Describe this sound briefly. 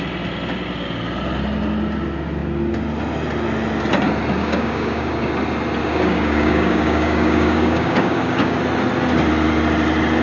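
Diesel engine of a Hitachi wheeled excavator running under load as the machine drives through deep mud.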